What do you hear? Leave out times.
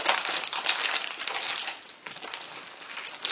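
Thick clear plastic wrapping crinkling and rustling in irregular bursts as it is cut open with scissors and pulled back off a large slab of beef.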